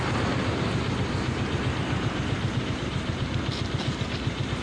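Motorcycle engine idling, a steady, even low putter.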